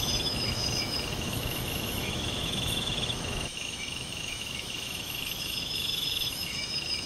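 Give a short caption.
Crickets chirping at night.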